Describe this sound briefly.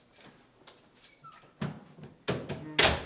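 Heavy hallway door with a closer opening, with a run of latch and handle clicks.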